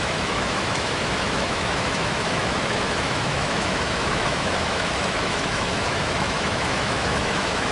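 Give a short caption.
Steady rainfall hiss, even and unbroken, with no distinct drops or pauses.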